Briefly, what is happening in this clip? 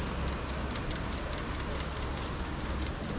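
Street traffic: a passing vehicle gives a steady deep rumble over the general noise of a city street.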